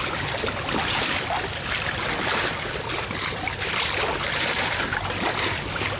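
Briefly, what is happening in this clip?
Sea water rushing and splashing along the hull of a Beneteau Oceanis 41 sailing yacht under way, with repeated splashes as waves break against the side.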